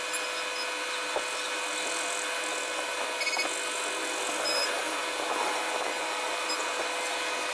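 Graphite pencil scratching steadily across paper while shading a drawing, with a few faint clicks and taps.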